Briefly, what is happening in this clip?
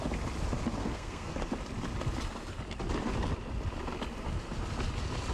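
Electric mountain bike ridden over a rough forest trail, heard from a bike-mounted camera: tyres rumbling with rattles and knocks from the bike, and wind on the microphone.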